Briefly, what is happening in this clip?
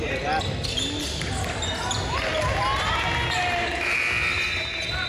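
A basketball bouncing on a hardwood gym floor during play.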